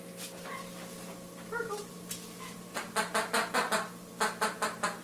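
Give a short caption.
Puppy giving small whimpers.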